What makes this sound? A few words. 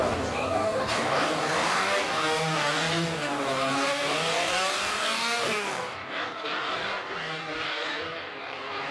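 race car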